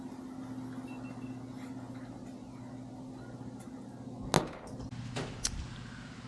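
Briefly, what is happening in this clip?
A steady low mechanical hum.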